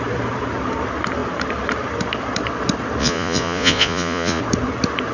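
Irregular sharp crackles and pops at an open wood cooking fire where coconut pieces are frying in coconut oil, starting about a second in, over a low rumble.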